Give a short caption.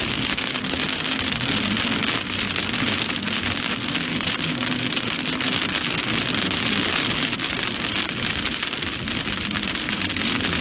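Heavy rain pelting the windshield and roof of a moving car, heard from inside the cabin as a dense, steady patter of drops.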